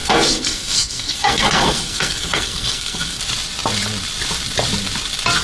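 Fried rice with chicken and egg sizzling in a nonstick pan as a wooden spatula stirs and turns it, with scrapes and knocks of the spatula against the pan over a steady frying hiss. The loudest knocks come about half a second in and around one and a half seconds in.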